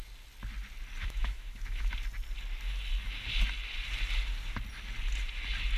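Wind buffeting a helmet-mounted GoPro's microphone while a Specialized Enduro Elite full-suspension mountain bike rides down a rough trail, with sharp knocks and rattles as the bike hits bumps and a hiss of tyres on dirt that grows louder about three seconds in.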